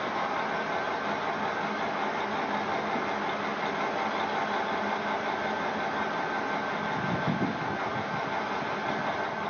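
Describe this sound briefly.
JR Hokkaido 261 series diesel multiple unit running in on the approach.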